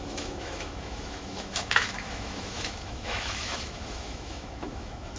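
A sharp knock with a couple of clicks about two seconds in, then a brief rustle a little later, over a low steady rumble.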